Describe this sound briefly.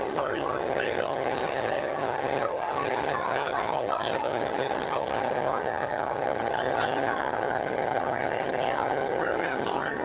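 Indistinct passenger chatter inside a moving Canada Line metro train, over the train's steady running noise, which carries a few held tones.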